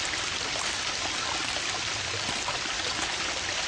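Low, steady babble of flowing stream water, with a few faint ticks.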